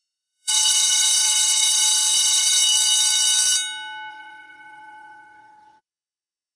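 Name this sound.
alarm bell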